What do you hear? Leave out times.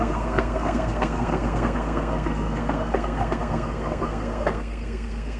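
Tracked excavator on the move, its diesel engine running steadily under a constant patter of small clanks from the steel tracks, growing gradually fainter.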